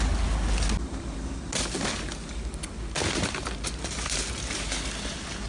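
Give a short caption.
Dry sesame pods and stems crackling and rustling as they are handled and broken open by hand.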